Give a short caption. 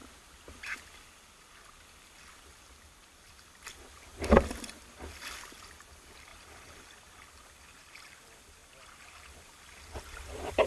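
Water splashing and sloshing as a spearfisher moves through shallow water at night, with scattered short knocks.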